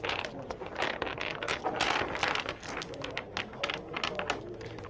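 A set of dominoes being shuffled face down on a wooden tabletop: tiles clacking against each other in quick irregular clicks, with the swish of tiles sliding across the wood.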